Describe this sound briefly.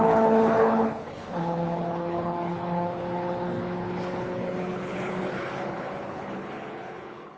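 Racing car engines running on a racetrack at sustained high revs, heard from trackside.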